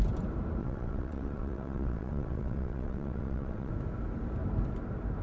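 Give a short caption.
Car cabin noise while driving at road speed: a steady low rumble of tyres and engine heard from inside the car.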